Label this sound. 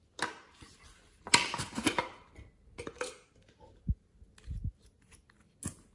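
slime handling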